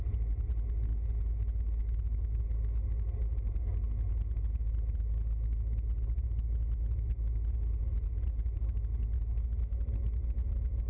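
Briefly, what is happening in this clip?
Engine and road noise heard from inside a moving vehicle's cab: a steady low rumble at an even cruising pace.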